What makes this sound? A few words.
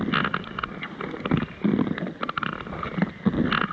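paddle strokes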